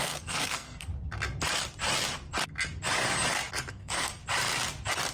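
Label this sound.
ratchet wrench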